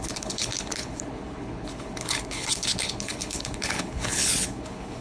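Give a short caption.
Foil wrappers of Court Kings basketball card packs crinkling as they are handled, with scissors snipping them open: irregular rustles and short crackles.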